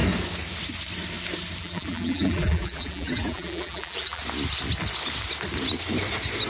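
Beltex ewes grazing close by, with short crackly tearing and chewing sounds and quick high bird chirps. A low steady hum cuts off after a single thump about two and a half seconds in.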